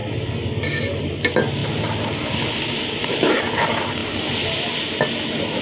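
Metal spoon stirring chopped cabbage frying in oil in a steel pot, with a soft sizzle that grows a little stronger partway through. The spoon clinks sharply against the pot twice, the louder one about one and a half seconds in.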